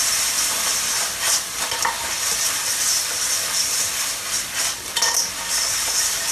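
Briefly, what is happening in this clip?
Crispy fried chicken wings tossed in a non-stick wok of bubbling sticky hoisin sauce: steady sizzling, with a few short knocks and scrapes as the wok is shaken and the wings land.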